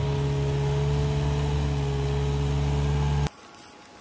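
Diesel engine of a Gehl compact wheel loader running steadily at an even pitch while it pushes feed with its blade. It cuts off abruptly about three and a half seconds in, leaving only a faint hiss.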